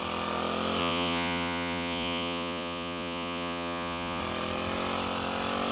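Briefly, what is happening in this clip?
Petrol brush cutter running while cutting thick grass.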